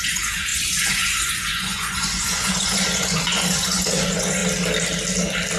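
Water poured in a steady stream from a glass jug into the stainless-steel mixing bowl of a Thermomix, starting just after the beginning.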